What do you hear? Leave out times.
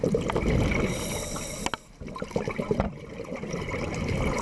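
Scuba diver breathing through a regulator underwater.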